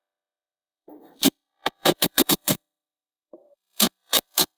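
Small magnetic balls clicking as they snap onto one another, in quick runs of sharp clicks with dead silence between them.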